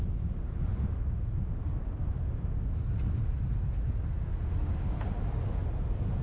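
Steady low rumble of wind buffeting the microphone and road noise from a moving car, with a couple of faint ticks partway through.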